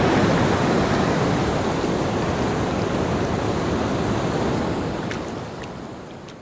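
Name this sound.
ocean waves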